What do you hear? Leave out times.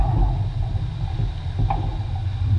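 Water rushing along a Beneteau First 50 racing yacht's hull under sail, with wind on the microphone: a steady low rumble broken by a few sharp knocks.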